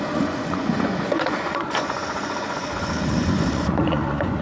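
A low outdoor rumble that swells about three seconds in, with a few sharp clicks around one and a half seconds in and again near the end.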